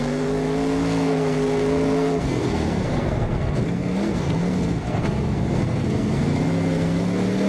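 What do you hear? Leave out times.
Super stock dirt-track race car's engine, heard from inside the cockpit, running hard at racing speed.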